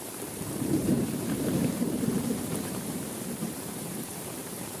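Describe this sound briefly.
Heavy rain falling steadily in a thunderstorm.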